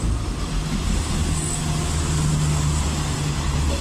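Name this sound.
train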